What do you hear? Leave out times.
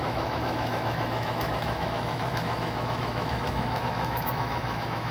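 Model train running past.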